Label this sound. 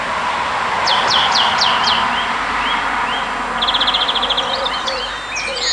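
songbird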